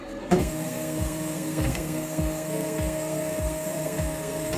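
Artillery Sidewinder X2 3D printer's Z-axis stepper motors starting with a click about half a second in, then running with a steady whine as the gantry travels on scratched, dented roller wheels. A low thump repeats about every 0.6 s.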